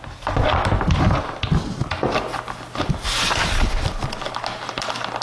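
Irregular clicks, knocks and rubbing of a plastic dirt-bike front-end part being handled and pressed into place against the fork while it is bolted on.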